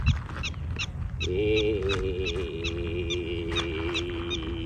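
A prairie dog barking in a rapid run of short chirps, about three a second. From about a second in, a man's Mongolian-style throat singing joins it: a held low drone, wavering at first and then steady, with a whistling overtone above it.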